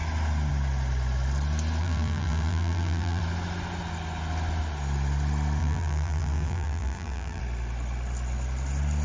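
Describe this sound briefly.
Shaktiman 4x4 diesel truck, loaded with firewood, driving slowly over a rough off-road track. Its engine runs steadily under load, the pitch dipping and rising again several times.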